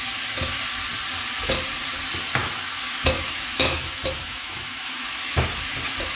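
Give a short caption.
Onion and carrot sizzling steadily as they fry in oil in an Afghan kazan, with a series of short knocks as pieces of smoked pork rib are dropped into the pot.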